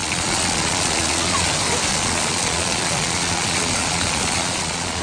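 Fountain water splashing and spraying: a steady hiss of falling water.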